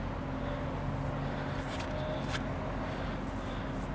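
A steady low engine drone, with a couple of faint clicks about halfway through.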